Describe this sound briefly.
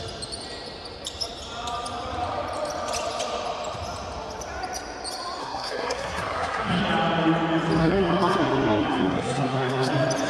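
Live basketball game sound: a ball bouncing on the hardwood court with players' and coaches' indistinct shouts, echoing in a large, mostly empty hall.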